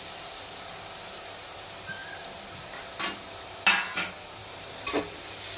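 Onions and chopped tomatoes frying in oil in a metal pot with a steady sizzle, broken by three sharp clinks of a metal slotted spoon against the pot as they are stirred, in the second half.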